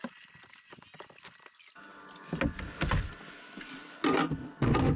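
A run of thumps and knocks on a fishing kayak: faint clicks at first, then four loud bumps in the second half, the loudest about four seconds in.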